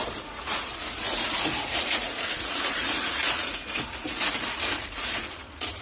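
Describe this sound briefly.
Clear plastic accessory bag rustling and crinkling as it is handled, with several sharp clicks and knocks of small parts being handled.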